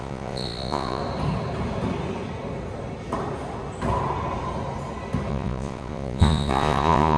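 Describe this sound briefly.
Racquetball in play: sharp smacks of the ball off racquets.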